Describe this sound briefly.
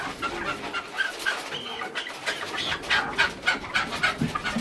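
Red-legged partridges calling: a steady run of short clucking notes.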